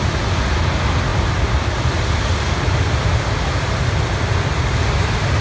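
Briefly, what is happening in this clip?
Ocean surf breaking on a rocky shore, a steady wash of noise, with wind buffeting the microphone as a low, unsteady rumble.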